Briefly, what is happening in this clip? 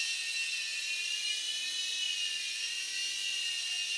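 Small electric RC toy helicopters flying, their motors and rotors giving a steady high-pitched whine that wavers up and down in pitch as the throttle changes.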